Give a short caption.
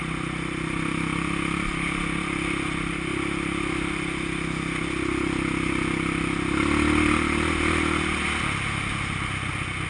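Honda XR200 dirt bike's single-cylinder four-stroke engine running while riding a trail.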